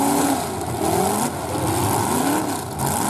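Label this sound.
car engine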